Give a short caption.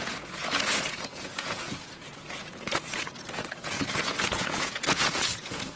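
Paper crinkling and rustling in quick, irregular bursts as it is crumpled and handled.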